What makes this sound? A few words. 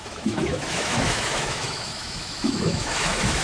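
waves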